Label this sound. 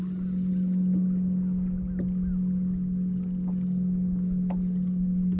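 trolling motor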